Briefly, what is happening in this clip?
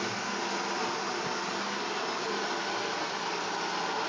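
Original iRobot Roomba robot vacuum running, a steady hiss of its vacuum and brushes with a faint low hum underneath.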